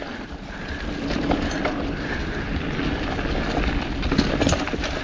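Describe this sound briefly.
Mountain bike rolling along a dirt trail strewn with dry leaves: steady tyre noise with the bike rattling over bumps. There are louder knocks several times.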